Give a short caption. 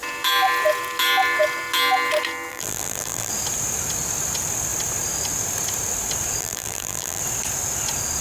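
Mechanical cuckoo clock ticking.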